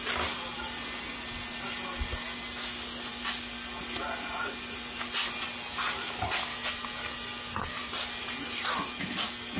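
Steady hum and hiss of an ultrasonic parts cleaner running, with a few scattered light clicks and taps of hand tools and parts being handled on the outboard. The sharpest tap comes about eight seconds in.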